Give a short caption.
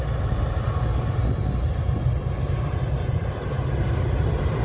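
Metra diesel locomotives and bilevel coaches passing close by.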